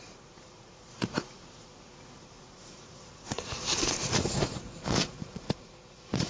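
Close handling noise from a small plastic vinyl figure being turned in the fingers: a few sharp clicks, then a short busy stretch of rubbing and tapping a little before the middle, with the loudest knock just after it and two more clicks near the end.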